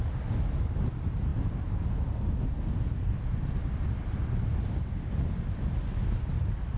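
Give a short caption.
Steady low rumble of wind buffeting the microphone of a car-mounted GoPro, over the road noise of the moving car.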